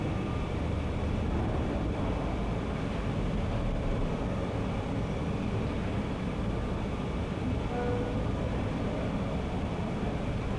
"Terrace_at_sunset_wth string quartet in background in the time of COVID19" Soundscape
Chapter XXXVI of Ascolto il tuo cuore, città. I listen to your heart, city
Tuesday April 7th 2020. Fixed position on an internal terrace at San Salvario district Turin, three weeks after emergency disposition due to the epidemic of COVID19.
Start at 7:46 p.m. end at 8:21 p.m. duration of recording 34'43'', sunset time at 8:04.